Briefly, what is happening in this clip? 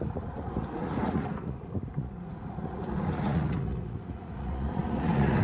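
Cars driving past on a dirt road, their engines and tyre noise swelling and fading in turn.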